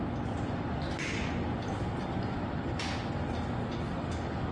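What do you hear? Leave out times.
Scattered sharp clicks and knocks as a folding e-bike's parts are handled and fitted by hand during assembly, about five in all.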